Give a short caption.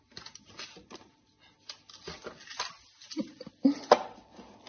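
Irregular light taps, clicks and rustling of a baby handling things on a windowsill, with a few louder knocks.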